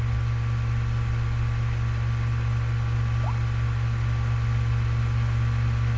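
Steady low electrical hum with even background hiss.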